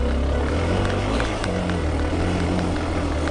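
Motorcycle engine running steadily, with a few sharp clicks over it.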